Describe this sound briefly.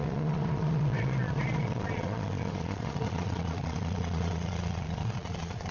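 Cammed 4.8-litre LS V8 in a first-gen Chevy S-10 running on a hub dyno for a tuning pull, heard from inside the cab.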